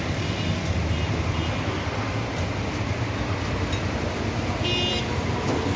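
Steady low rumble of street traffic, with a short car horn toot about four and a half seconds in.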